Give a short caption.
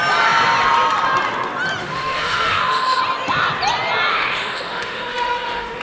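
Basketball dribbled on a hardwood gym court, with sneakers squeaking as the players move and voices from players and crowd in the hall.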